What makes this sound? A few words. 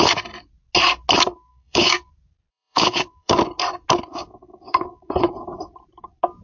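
cat rubbing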